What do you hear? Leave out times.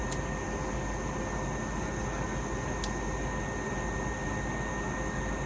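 Cabin noise inside an Airbus A320 climbing after takeoff: a steady rush of air and engine rumble, with a thin high whine that slowly falls in pitch.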